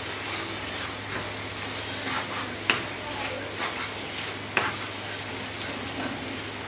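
Wooden spatula stirring thick taro leaves (kochu shak) in a wok, the mixture sizzling steadily over medium-low heat, with a few sharp knocks of the spatula against the pan, two of them about two and a half and four and a half seconds in.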